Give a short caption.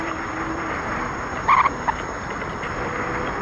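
Electric unicycle riding along a paved road.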